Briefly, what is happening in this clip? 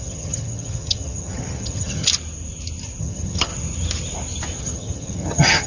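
Sharp metal clicks and taps from hands working a loosened exhaust-manifold stud and locking pliers at the manifold flange: a couple of single clicks.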